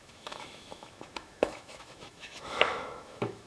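Hands working candy dough into small plastic molds: scattered light taps and clicks, with a sharper click about one and a half seconds in and a louder rustling tap about two and a half seconds in.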